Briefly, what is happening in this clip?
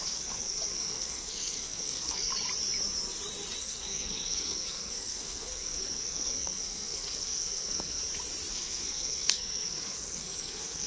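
Steady high-pitched buzz of insects, with water sloshing and splashing as a collapsible net fish trap is pushed down and set in a shallow stream.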